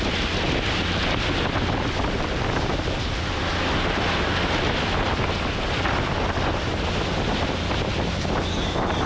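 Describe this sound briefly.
Steady, loud wind buffeting the microphone aboard a motorboat out on the water, with the wash of water and the boat's running noise underneath.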